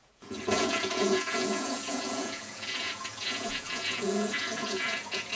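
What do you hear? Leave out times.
Shower running.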